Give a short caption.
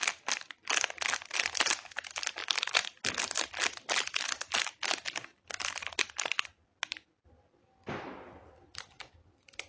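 Crinkly plastic candy wrappers being handled and squeezed.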